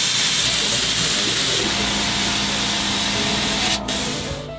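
Gravity-feed air spray gun spraying a leather boot: a loud, steady hiss of compressed air and spray. It drops in level about two seconds in, cuts out for a moment near four seconds, resumes, then fades away just before the end.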